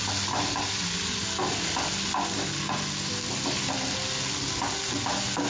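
Diced potatoes and onions sizzling in hot mustard oil in a frying pan while being stirred with a metal spatula. The spatula scrapes and knocks against the pan in about a dozen irregular clicks over the steady sizzle.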